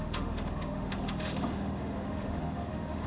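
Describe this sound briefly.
Fishing boat's engine running steadily at a low even throb.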